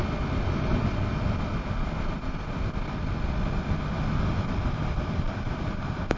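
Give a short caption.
Yamaha MT-03 motorcycle running steadily at highway speed, with heavy wind buffeting on the rider's microphone.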